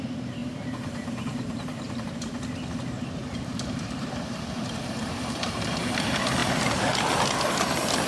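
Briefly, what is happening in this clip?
Ridable-scale live-steam 2-8-2 Mikado locomotive, No. 611, running along the track.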